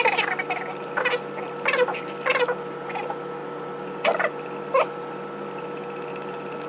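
Small metal whisk stirring sugar water in a glass jar, scraping and squeaking against the glass in a handful of short strokes. The last two come about a second apart.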